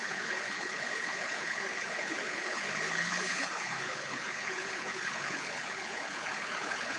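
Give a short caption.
A vehicle engine idling steadily.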